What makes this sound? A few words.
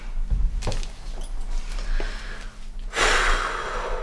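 sigh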